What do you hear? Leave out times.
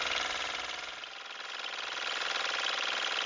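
Mamod SE2a toy stationary steam engine running at speed.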